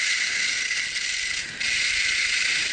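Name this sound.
skis on snow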